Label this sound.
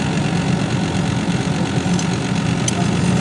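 grinder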